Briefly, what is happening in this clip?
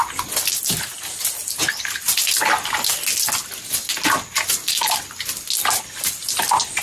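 Wet cement-and-sand slurry being flung by hand onto a brick wall as a chapisco spatter coat: a long run of short, irregular wet splats against the bricks.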